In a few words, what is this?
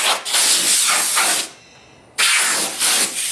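air blow gun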